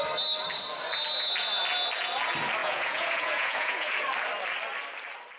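Football match sound from the ground: players and spectators shouting, with some clapping. A referee's whistle is blown in one long blast, briefly broken about half a second in, lasting until about halfway. Everything fades out near the end.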